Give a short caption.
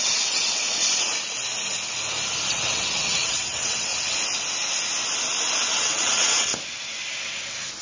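CNC plasma cutter torch cutting steel plate, a loud steady hiss of the plasma arc.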